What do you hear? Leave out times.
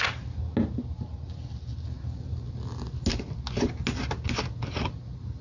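Soft scratchy brushing and rubbing on leather as dye is worked onto a slipper's leather insole, with many small ticks and taps of handling.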